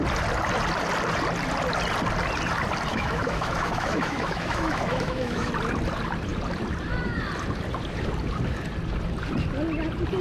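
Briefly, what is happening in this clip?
Water running and lapping along a Hobie kayak's hulls as it moves across a lake.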